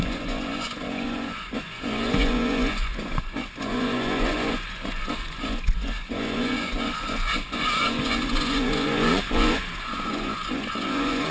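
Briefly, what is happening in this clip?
Dirt bike engine running hard, its pitch rising and falling as the rider works the throttle, with a few sharp knocks along the way.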